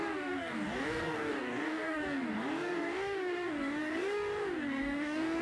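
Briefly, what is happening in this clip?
Six-inch FPV quadcopter's four T-Motor Velox 2207 2550KV brushless motors spinning Gemfan 6045 props, heard from the camera on board: a loud whine whose pitch swings up and down over and over as the throttle is punched and chopped in freestyle flying.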